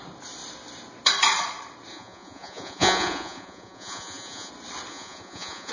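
A baby's hands slapping a greeting card on a carpeted floor: two sharp knocks, about one and a half seconds in and again a second and a half later, the second louder with a dull thud.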